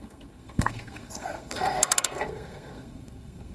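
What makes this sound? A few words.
socket wrench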